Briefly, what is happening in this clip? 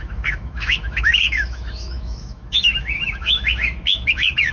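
Caged red-whiskered bulbul singing: short, clear warbled phrases repeated in bursts of two or three.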